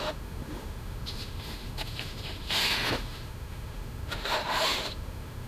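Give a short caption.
Rustling and light handling noises as gloved hands move cloth pouches and packaging, in four short bursts with a few light ticks.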